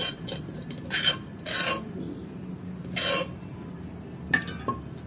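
A metal spoon scraping and clinking against a stainless steel bowl in a series of short, irregular strokes, with a faint metallic ring on some of them.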